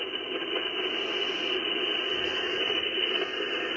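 Amateur radio transceiver's receiver hiss and band static from its speaker, a steady noise cut off sharply above the voice range. The channel is open with no station answering the operator's QRZ call.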